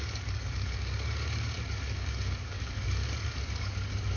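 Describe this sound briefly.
1918 Curtiss OX-5 water-cooled V8 aero engine, enlarged to 9 litres, idling steadily in a Frazer Nash special.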